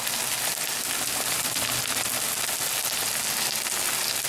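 Beaten egg with fried diced peppers sizzling in a little vegetable oil in a frying pan: a steady frying hiss with scattered small crackles and pops.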